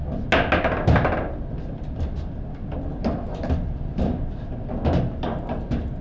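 Knocks and clacks from a foosball table being played, with the ball struck by the rod figures and hitting the table walls. A quick loud cluster of knocks comes about half a second in, then single knocks follow every half second or so.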